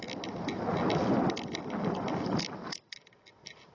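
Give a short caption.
Wind rushing over the microphone of a camera on a moving bicycle, surging and easing, with scattered small clicks and rattles from the bike on a rough road.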